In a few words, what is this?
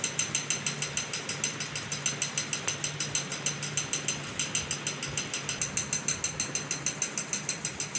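ticking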